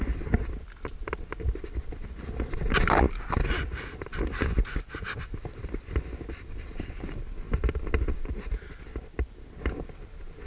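Handling noise on a chest-mounted GoPro Hero3: clothing and climbing gear rubbing and knocking against the camera, irregular rustling and small knocks over a low rumble, with one louder scrape about three seconds in.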